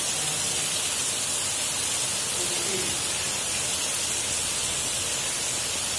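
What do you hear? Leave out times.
Heavy monsoon rain pouring down: a steady, even hiss that does not let up.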